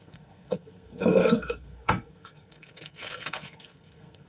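A clear plastic bag of dry falafel mix being handled and cut open with scissors: a few short crinkles and snips with sharp clicks in between.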